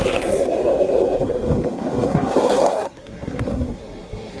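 Longboard wheels rolling over asphalt: a steady roll with a strong hum. About three seconds in it drops away sharply to a much quieter rolling noise.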